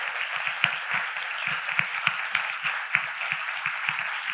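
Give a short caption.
Audience applauding steadily.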